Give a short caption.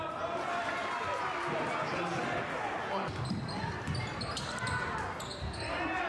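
A basketball being dribbled on a hardwood gym floor during live play, with players and spectators shouting and talking in the echoing gym.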